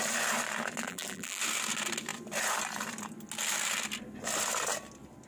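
Live freshwater pond snails (gugli) tipped from a bowl onto a perforated steel plate and spread by hand. Their shells clatter against the metal and each other in several bursts of sharp clicks.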